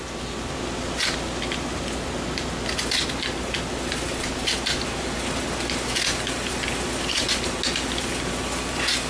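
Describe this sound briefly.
Potato being peeled by hand with a small blade.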